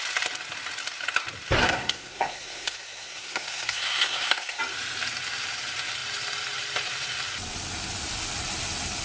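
Shrimp frying in hot oil in a skillet: a steady sizzle crackling with spatter pops. It cuts off suddenly near the end, and a few sharp taps follow.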